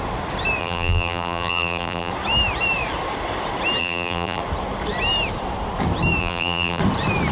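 Black oystercatchers piping: a run of sharp whistled calls that rise and fall, several a second and sometimes overlapping, over a low rush of water.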